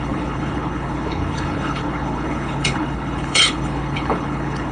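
Spoon and fork clinking against plates, a few light clicks with one sharp clink a little past three seconds in, over a steady low hum.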